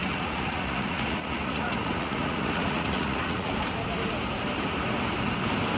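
Cabin noise of a moving MSRTC Ashok Leyland ordinary bus: the diesel engine runs with a steady drone under loud road and body noise.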